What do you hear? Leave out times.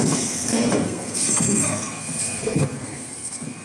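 Automatic N95 cup mask production machine running, with clattering, several loud irregular knocks from its moving fixtures and short hisses.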